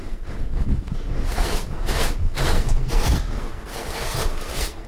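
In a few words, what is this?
broom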